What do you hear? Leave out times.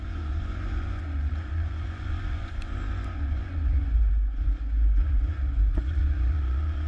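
Dirt bike engine running on a rocky trail, its revs rising and falling with the throttle, over a heavy low rumble.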